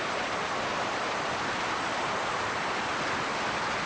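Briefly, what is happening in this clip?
Loud, steady rush of airflow over the microphone in flight, over the running two-stroke Polini Thor 250 engine and pusher propeller of a powered hang-glider trike.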